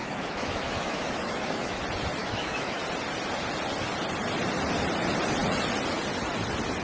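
Steady rushing of water churned up in a moving boat's wake.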